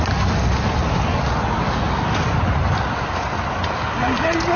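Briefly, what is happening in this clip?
Roadside walking ambience: a steady low rumble of wind on the microphone and road traffic.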